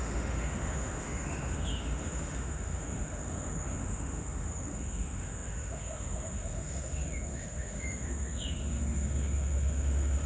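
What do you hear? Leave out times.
Dusk ambience of tropical treetops: a steady high insect drone under scattered short bird chirps.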